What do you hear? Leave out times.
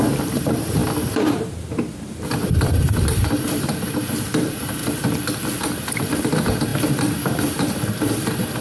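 AEG Lavamat toy washing machine drum turning a wet cloth in water, with a faint steady high whine and many small pattering knocks, a few sharper knocks among them.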